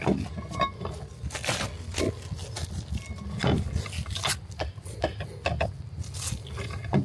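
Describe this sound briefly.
Metal tortilla press being worked with a dough ball in a plastic bag: the bag crinkling and the press's plate and handle clacking shut.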